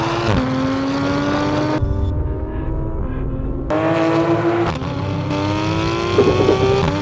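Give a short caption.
Porsche 911 GT3's naturally aspirated flat-six with an Akrapovic exhaust, accelerating hard at high revs. Its pitch climbs through the gears and drops at each shift, in several cut-together passes.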